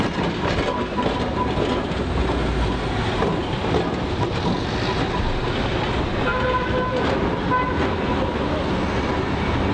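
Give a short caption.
Trams running on street track: steady rolling and rail noise from passing tramcars, including a modern yellow tram close by and the red four-axle heritage car 602 rebuilt from a 1925 Oerlikon series.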